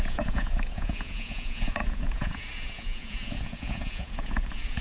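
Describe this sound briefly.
Wind rumbling and buffeting on the microphone.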